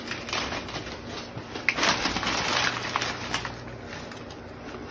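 Gift wrapping paper rustling and crinkling as a present is handled and unwrapped, densest in the middle and dying down near the end.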